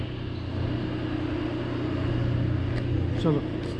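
Steady low hum of a running motor. A short spoken word comes near the end.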